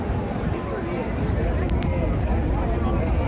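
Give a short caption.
Indistinct chatter of passing pedestrians, with a steady low rumble underneath.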